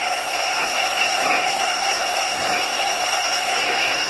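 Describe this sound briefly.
Option-O Lagom Mini electric grinder with 48 mm conical burrs grinding a 10 g dose of coffee beans at espresso fineness: a steady, high-pitched, slightly wavering motor whine.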